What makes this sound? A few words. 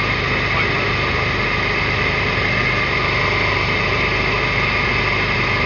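light aircraft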